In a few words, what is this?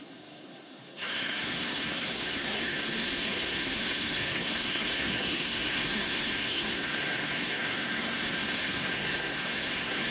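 rivet gun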